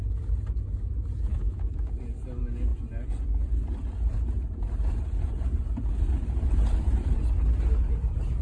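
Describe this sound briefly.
Vehicle driving on a dirt road: a steady, loud low rumble of engine and road noise, with wind buffeting the microphone.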